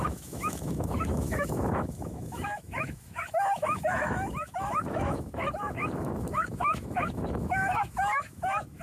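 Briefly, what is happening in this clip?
Beagles baying on a trail.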